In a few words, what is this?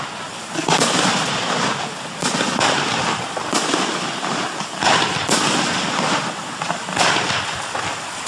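fireworks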